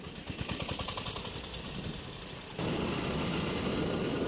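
Scooter engine running while it is ridden, with wind on the microphone. About three seconds in, the sound jumps suddenly to a louder, steady rush of wind and engine.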